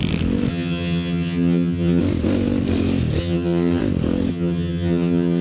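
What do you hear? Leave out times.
Honda CRF 250R motocross bike's four-stroke single-cylinder engine heard from on board, revving up and dropping back again and again as the rider shifts and throttles through the track, over a steady rush of wind noise.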